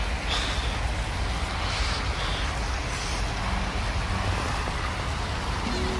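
Steady low rumble of outdoor city ambience: wind on the microphone over distant street traffic.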